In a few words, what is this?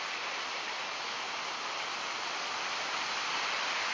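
ultralight aircraft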